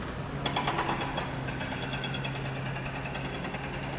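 An engine running steadily, with a low hum and a fine, rapid rhythmic clatter above it. It comes in about half a second in.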